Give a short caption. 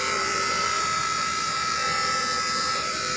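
Electric pet grooming clippers running steadily, with a constant high tone, while working on an English bulldog's front leg.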